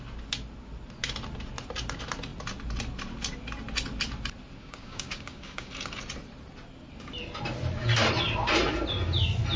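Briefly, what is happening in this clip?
Small motherboard screws being driven in: a run of light, rapid clicks.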